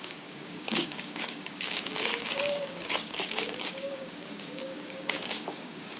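Irregular crinkling and rustling noises, coming in uneven clusters of short scratchy sounds.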